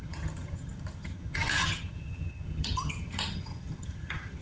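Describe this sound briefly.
Key turning in the Geeksmart L-F505 smart lock's cylinder to lock and unlock it.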